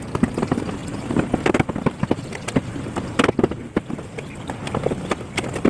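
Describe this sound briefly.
Irregular plastic clicks, taps and knocks as the front bumper and grille of a 2009 Perodua Myvi are pushed and seated into place by hand.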